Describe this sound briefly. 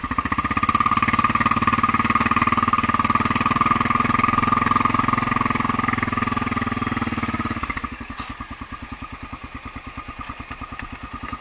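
ATV engine idling.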